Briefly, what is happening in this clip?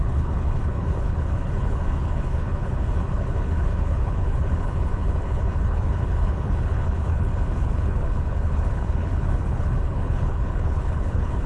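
Semi truck driving on the highway, heard from inside the cab: a steady low engine drone with road and tyre noise, unchanging throughout.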